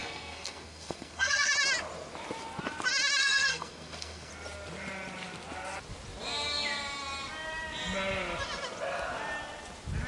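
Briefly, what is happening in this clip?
A flock of sheep bleating.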